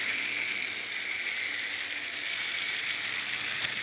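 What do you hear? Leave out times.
N gauge model train running along the track, heard from a camera riding on it: a steady whirring hiss from the motor and wheels, with a few light clicks over the rails.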